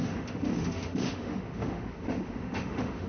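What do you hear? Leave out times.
Railroad passenger car rolling along the track, its wheels clacking over rail joints in a run of sharp, repeated clicks.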